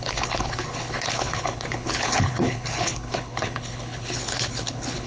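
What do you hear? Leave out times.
Hands unpacking a small cardboard box: scattered taps, scrapes and rustling of cardboard, a plastic bag and paper.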